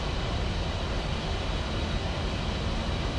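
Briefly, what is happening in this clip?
Steady rushing noise inside a Boeing 737 MAX flight deck on approach: airflow over the nose and the engines' drone.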